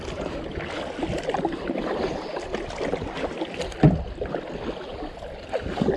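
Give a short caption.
Kayak paddle strokes: the blades dip and splash into the water on alternating sides in quick, uneven succession as the kayak is driven hard, with water swishing along the hull.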